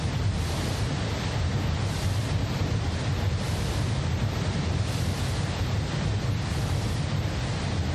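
Dense, steady noise with a heavy low rumble and a hiss on top that swells and ebbs about once a second, like wind or surf, from an experimental noise and field-recording piece.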